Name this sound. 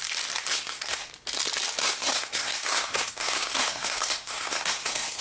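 plastic packaging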